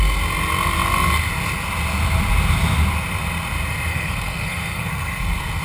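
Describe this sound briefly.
Motorcycle running at road speed on a dirt road, its engine under heavy wind buffeting on the microphone, with a low rumble throughout.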